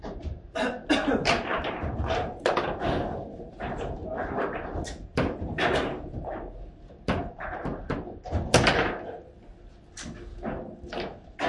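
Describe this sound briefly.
Foosball table in play: a fast, irregular run of sharp knocks and clacks as the players' figures strike the ball and the rods bang against the table.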